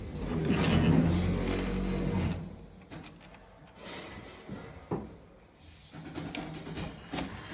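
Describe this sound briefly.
Cordless drill driving screws through a mortise lock's steel faceplate in two short runs, one spinning up in pitch. Scattered clicks and knocks of metal lock parts being handled.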